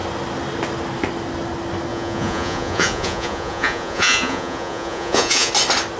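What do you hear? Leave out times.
Hand hammer blows on red-hot wrought iron: a quick run of strikes on the anvil.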